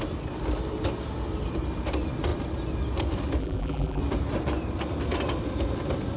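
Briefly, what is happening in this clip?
A wheelchair rolling along a concrete sidewalk: a steady low rumble from the wheels, with frequent sharp clicks and knocks and a faint steady hum.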